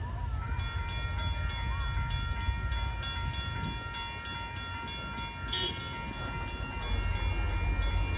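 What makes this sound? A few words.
crossing bell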